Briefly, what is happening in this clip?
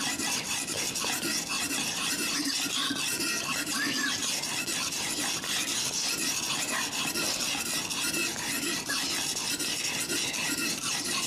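Steel kitchen knife blade stroked back and forth on a water-soaked whetstone: a steady wet scraping, stroke after stroke, as the dull edge is sharpened.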